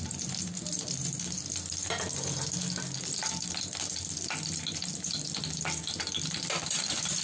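Two slit green chillies frying in hot oil in a kadai: a steady sizzling hiss with scattered crackles and pops, the loudest about six and a half seconds in.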